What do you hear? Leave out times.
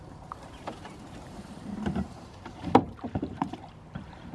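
Knocks and thumps of boots and a wooden paddle against the hull of a small rowboat as a man climbs in and pushes off from the bank. They come irregularly.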